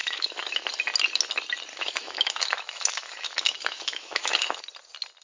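Domino-chain clatter: a dense, fast run of clicks from many small hard tiles toppling against one another, stopping suddenly near the end.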